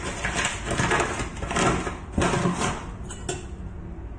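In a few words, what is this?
bag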